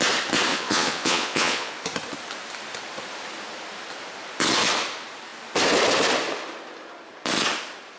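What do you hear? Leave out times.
Fireworks going off over a steady hiss.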